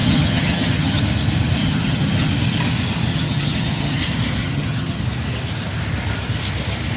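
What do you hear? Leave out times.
A long freight train's boxcars rolling past on the rails, a steady rumble that slowly fades, with the diesel locomotives at its head pulling hard as they draw away.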